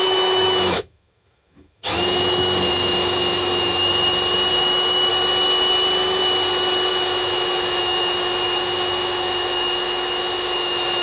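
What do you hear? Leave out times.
Hand-held power drill running steadily, its 8.5 mm pilot bit cutting into an aluminium billet.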